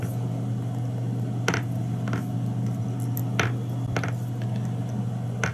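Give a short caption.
A steady low electrical hum, with scattered light clicks and taps from hands handling fly-tying thread and tools at the vise.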